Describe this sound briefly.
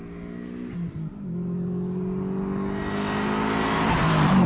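Turbocharged Subaru WRX wagon flat-four engine accelerating hard through the gears.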